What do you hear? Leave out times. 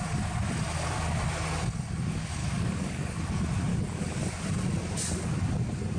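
Heavy diesel earthmoving machines running steadily under load, a dump truck and a bulldozer working.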